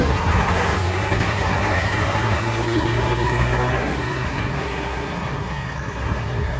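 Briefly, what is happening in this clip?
Case 1394 tractor's four-cylinder diesel engine running.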